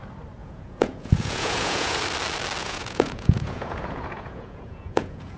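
Aerial fireworks bursting: three sharp bangs about two seconds apart, each followed by a softer, lower thump, with a hissing rush between the first two.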